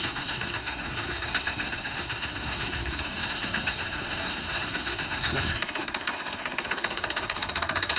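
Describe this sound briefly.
Small 6 hp single-cylinder air-cooled diesel engine on a Sears garden tractor running with a rapid, hard knocking beat, getting louder and quieter by turns as the tractor plows snow.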